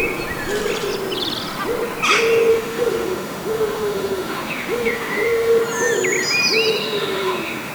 06:00 AM Dawn Chorus. With Jackdaws, Seagulls and a pigeon added to the usual bunch (Blackbird, Robin, Wren etc.).
Zoom H2 internal mics.